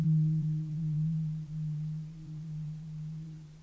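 Marimba sounding one soft, sustained low note with its octave above, slowly fading and dying away near the end.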